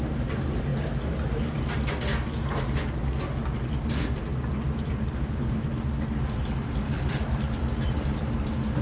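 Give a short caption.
Sakura shrimp kakiage deep-frying in a vat of hot oil: a steady sizzle and bubbling over a steady low hum, with a few sharp clicks of metal utensils against the ring molds.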